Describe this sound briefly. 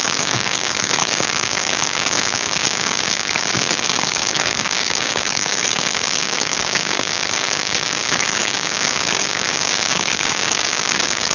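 Continuous fine crackling static on an online meeting's audio feed. The hosts suspect it comes from a general connection problem rather than their own setup.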